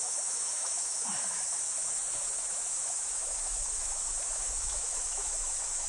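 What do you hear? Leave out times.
Shallow creek babbling over rocks, a steady water hiss.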